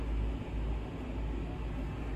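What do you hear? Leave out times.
Steady machine-like rumble and hiss, heaviest in the low end.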